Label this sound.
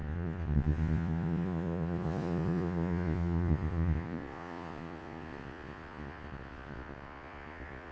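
vehicle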